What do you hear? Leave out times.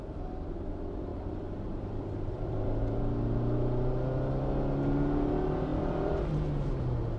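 Mazda 323F's engine accelerating, heard from inside the cabin.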